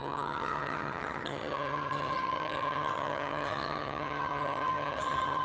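Basketball being dribbled and bounced on a hardwood gym floor during play, with repeated thuds echoing in the hall, under sustained shouting voices.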